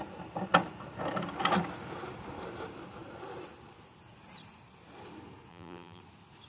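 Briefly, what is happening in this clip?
Vaterra Ascender RC rock crawler working over rocks: a small electric motor and gears whining, with scattered sharp clicks and knocks of the truck against stone.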